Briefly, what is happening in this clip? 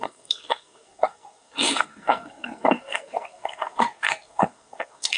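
A person chewing a mouthful of jjageuli close to the microphone: an irregular run of short, wet chews and lip smacks.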